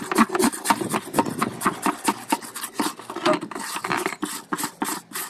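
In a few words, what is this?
scrub brush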